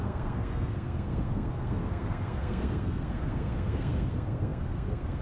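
Steady wind buffeting on the microphone of a moving camera, over a low rumble of road traffic.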